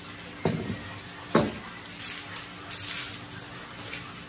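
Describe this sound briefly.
Dishes and cutlery clinking on a table.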